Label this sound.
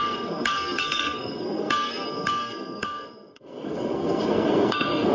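hammer on anvil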